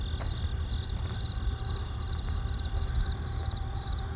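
Crickets chirping as the stock 'crickets' cue for awkward silence: short, high trilled chirps repeating about twice a second over a steady low rumble.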